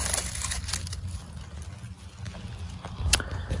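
Dry leaf litter rustling and crunching for about a second as a potato bait is set back down among the leaves, followed by faint handling noise and a single click.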